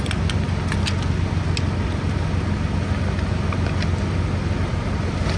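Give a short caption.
Steady low hum of an engine running.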